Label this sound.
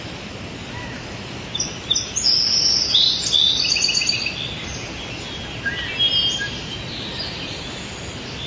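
songbird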